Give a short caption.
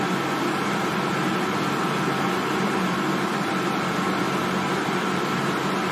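MTAB CNC milling machine just powered on, giving a steady machine hum with a thin, high, constant whine while its controller boots.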